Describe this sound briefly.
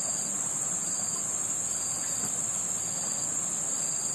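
Steady high drone of forest insects.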